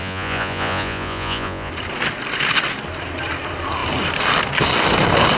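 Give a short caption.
Ski edges carving and scraping on hard-packed snow as a giant slalom racer turns through the gates, in several hissing swells.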